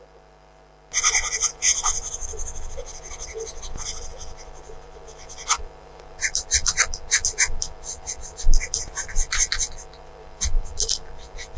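Colored pencil scratching on drawing paper. After a second and a half of silence comes a few seconds of steady shading, then a run of short, separate pencil strokes.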